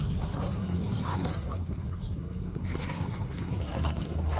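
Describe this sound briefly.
River water trickling and splashing over a steady low rumble.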